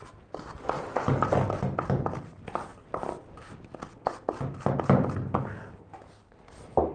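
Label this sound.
handling noise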